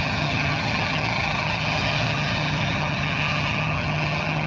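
P-51D Mustang's Packard Merlin V-12 engine running steadily at low power as the fighter taxis, propeller turning.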